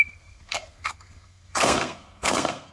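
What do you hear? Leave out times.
A shot timer's short high start beep.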